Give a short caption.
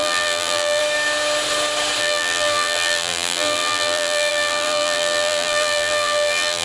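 CNC router spindle running at high speed while its bit carves a relief pattern into a wooden panel: a steady hiss of cutting under a high, fixed-pitch whine that comes and goes in stretches.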